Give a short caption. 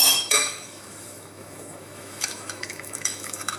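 Metal spoon clinking against ceramic dishes.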